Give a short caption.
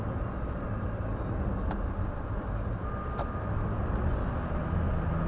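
Steady road and engine rumble of a car driving, heard from inside the cabin.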